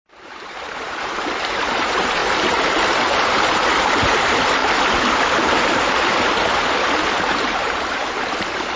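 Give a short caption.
Steady rush of falling water from a small waterfall spilling into a pool.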